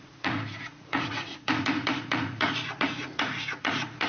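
Chalk writing on a blackboard: a quick, uneven run of sharp taps and short scratches, about two or three strokes a second.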